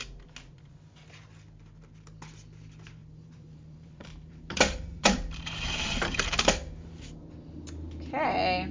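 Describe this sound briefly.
Scattered clicks and clatter from fitting a bobbin into a Juki industrial sewing machine.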